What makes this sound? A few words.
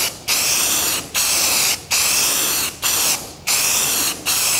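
spray can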